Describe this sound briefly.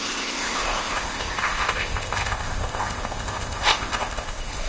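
Mitsubishi Lancer Evolution VIII's turbocharged 4G63 four-cylinder idling just after a start.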